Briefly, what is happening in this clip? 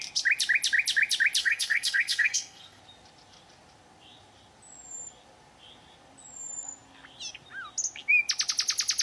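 Common nightingale singing in separate phrases: a burst of rapid repeated notes.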